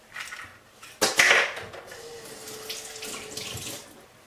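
Running water splashing: a loud gush about a second in, then steady for a couple of seconds before it stops.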